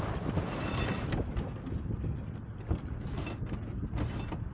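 Sailboat sheet winch ratcheting: a long run at first, then short bursts about once a second as the sheet is cranked in, over steady wind and water rush.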